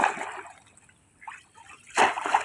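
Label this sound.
water splashing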